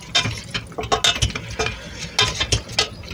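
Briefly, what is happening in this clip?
Wooden spoon stirring diced chicken and chopped peppers in a stainless steel pot, with irregular clacks and scrapes of the spoon against the pot.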